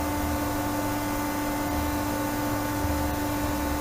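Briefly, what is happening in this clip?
Steady electrical hum and hiss of the recording's background: two constant tones with a wavering low rumble beneath and an even hiss, and no other sound.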